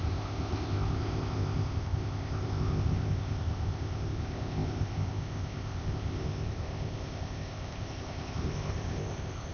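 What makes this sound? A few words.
diesel locomotive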